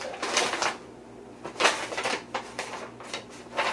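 Rummaging through papers and things on a workbench: a run of short rustling and handling noises, the loudest about two seconds in.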